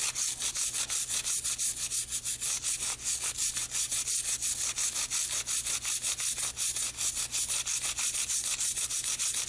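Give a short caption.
Toothbrush bristles scrubbing a fouled part of a .22 rimfire suppressor with quick back-and-forth strokes, a steady scratchy rubbing that goes on without a break, working lead and carbon fouling loose.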